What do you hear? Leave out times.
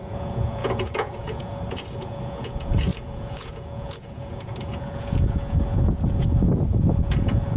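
A ratcheting wrench clicking on a rear brake caliper bolt, with scattered metal clicks and knocks as the bolt is worked loose and turned out by hand.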